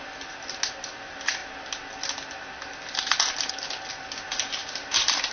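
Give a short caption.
Hockey trading cards and their foil pack wrappers being handled: faint scattered crinkles, rustles and light clicks as cards are shuffled and slid.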